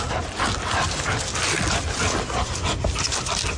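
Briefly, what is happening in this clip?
Young Rottweiler panting from exertion while tugging on a rope toy.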